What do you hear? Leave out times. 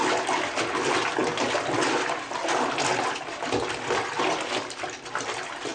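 Dark clothes being agitated by hand in a five-gallon plastic bucket of hot soapy water: irregular sloshing and splashing that rises and falls.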